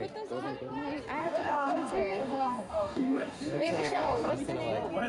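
Several people chattering and talking over one another, no single voice standing out.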